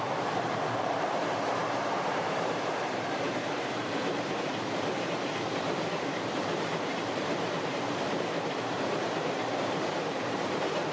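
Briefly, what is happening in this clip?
Electric-hauled container freight train running across a steel girder railway bridge.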